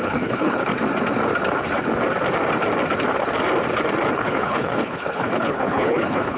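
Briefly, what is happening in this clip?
15-inch-gauge railway carriage running along the track, heard from aboard: a steady rumble and rattle of wheels on rails.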